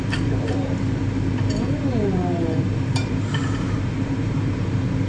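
Ninja dual-drawer air fryer running with a steady hum, with short clinks and scrapes of a table knife on a ceramic plate as toast is buttered and cut.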